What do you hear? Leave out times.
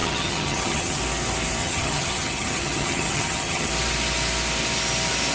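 2011 Samsung 6TL CNC lathe running: a steady machine hum with several held whining tones.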